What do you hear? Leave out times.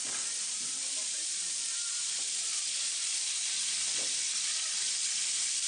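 Food sizzling as it cooks: a steady, high hiss, with a few faint knocks.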